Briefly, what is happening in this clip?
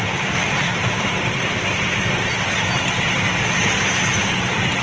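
A vehicle's engine running steadily under way, with road and wind noise heard from on board.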